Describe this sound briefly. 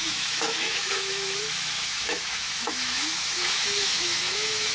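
Green beans and pork sizzling steadily as they stir-fry in a wok.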